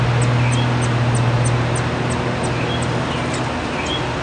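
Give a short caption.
Outdoor ambience.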